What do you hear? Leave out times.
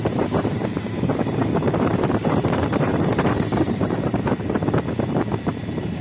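Wind buffeting the microphone, with a rough, crackling rush over the low rumble of a moving vehicle driving along the road.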